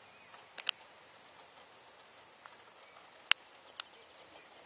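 Pony trotting on grass in harness, pulling a carriage: faint hoofbeats with a few sharp clicks, the loudest about three and a half seconds in.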